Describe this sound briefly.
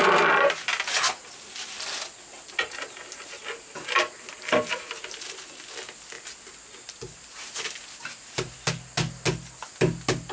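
Hand-tool work on ceramic tile and mortar: scattered knocks, clicks and scrapes.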